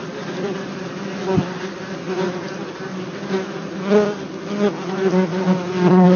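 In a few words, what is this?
wasp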